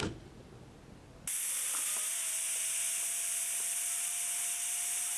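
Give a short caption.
Two sharp clicks.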